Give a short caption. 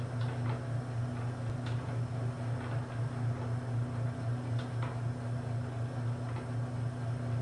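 Homemade wooden telescope-mirror grinding and polishing machine running: a steady electric-motor hum that pulses slightly, with occasional light ticks and clicks from the turntable and stroke-arm mechanism.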